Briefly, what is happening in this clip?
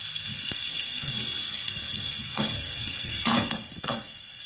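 Sugar caramelizing in a stainless steel pan over a medium gas flame: a steady bubbling sizzle as the melted sugar cooks toward caramel. A few sharp knocks cut through it.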